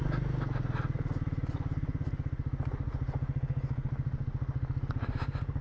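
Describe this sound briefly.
Triumph Speed 400's single-cylinder engine running at low, steady revs as the motorcycle is ridden slowly.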